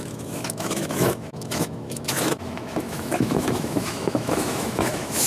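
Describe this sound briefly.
A large cardboard shipping box being opened: packing tape slit at the edges and the cardboard flaps pulled and folded back, with irregular scraping, rustling and a few sharp knocks.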